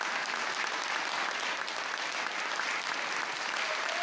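Audience applauding, with one clapper close by standing out at about four claps a second.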